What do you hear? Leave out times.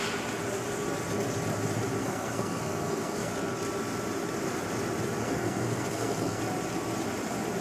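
DGP200 soybean extruder running under load while extruding soya: a steady dense mechanical drone with a faint whine.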